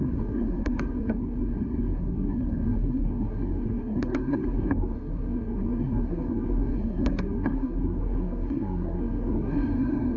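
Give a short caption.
Wind rushing over an action camera's microphone with tyre noise as a bicycle rolls along a paved road, broken by several short sharp clicks and knocks from bumps.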